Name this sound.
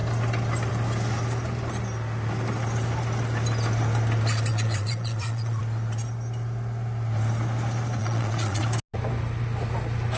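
bulldozer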